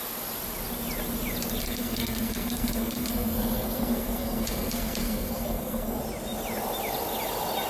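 Outdoor nature ambience: insects trilling steadily, with short chirps and scattered clicks over a steady low hum that fades out near the end.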